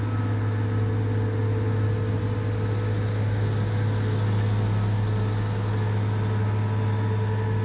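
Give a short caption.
Terex mobile crane truck's diesel engine running at a steady speed: a constant low hum with a steady whine above it.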